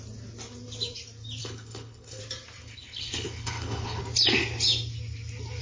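Small birds chirping, with a few short, sharp calls falling in pitch in the second half, over a faint low steady hum.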